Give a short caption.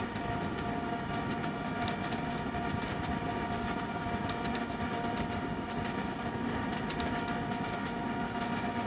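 Laptop keyboard typing: a steady stream of quick key clicks as commands are entered, over a steady hum with several fixed tones.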